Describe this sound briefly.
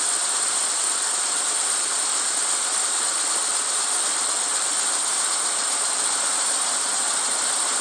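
Wooden model double-acting steam engine kit running on compressed air from an air-compressor hose: a steady hiss of air with the engine's mechanism working.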